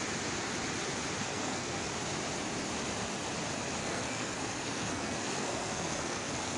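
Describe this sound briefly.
Muddy floodwater of a swollen river rushing steadily and loudly past a concrete bridge wall.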